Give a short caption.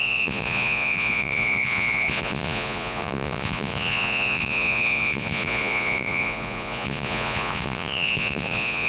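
Fireworks display: shells bang and crackle continuously.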